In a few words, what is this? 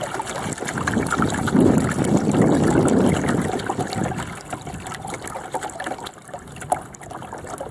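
water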